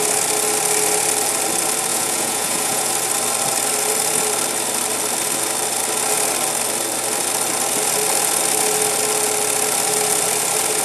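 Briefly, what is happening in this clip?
A 20U industrial zig-zag sewing machine running steadily, its needle bar stitching a satin-stitch edge around an appliqué.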